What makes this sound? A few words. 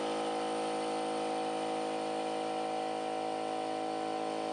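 air compressor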